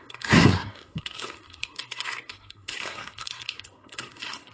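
Green mussel shells clicking and clattering against each other and the pan as they are stirred while cooking, with a dull thump about half a second in.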